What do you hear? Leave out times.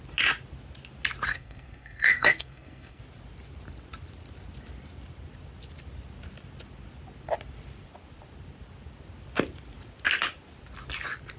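Small plastic slime jars with ornate lids being handled and opened: scattered sharp clicks and knocks from the lids and containers.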